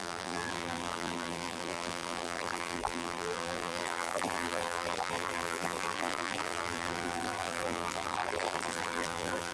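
Shallow stream running steadily over stones, with bursts of splashing from about three and a half seconds in and again near the end as a small dog wades through the water.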